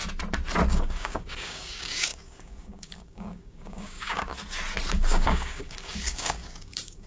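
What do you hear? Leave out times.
Glossy magazine pages turned and smoothed flat close to a microphone: irregular swishes, crinkles and scrapes of the paper, with short pauses between page turns.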